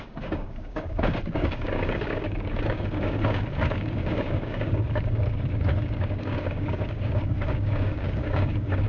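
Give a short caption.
Wooden cabinet and the loose boards stacked on it rattling and knocking as the load is rolled along an asphalt driveway.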